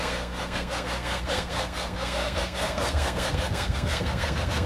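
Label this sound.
whiteboard eraser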